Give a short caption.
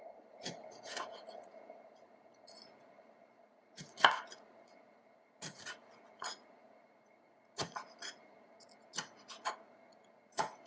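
Kitchen knife slicing a pickle on a wooden cutting board: about a dozen sharp, separate chops at an uneven pace.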